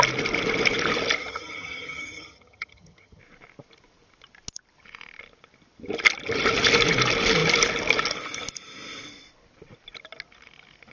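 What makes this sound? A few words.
scuba bubbles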